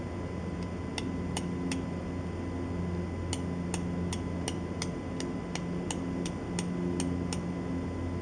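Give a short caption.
Steel striker scraped down a flint to throw sparks onto char cloth, making sharp metallic clicks.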